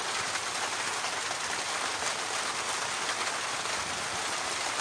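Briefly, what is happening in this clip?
Heavy rain falling steadily, a dense even hiss, with a few short low thumps.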